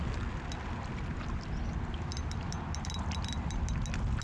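Wind buffeting the microphone, with a quick run of light, metallic clicks and ticks through the second half.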